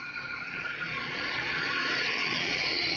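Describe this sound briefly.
A road vehicle passing at speed on the road alongside.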